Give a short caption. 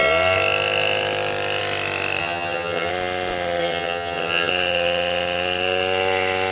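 Large 105 cc gasoline chainsaw with a 30-inch bar running.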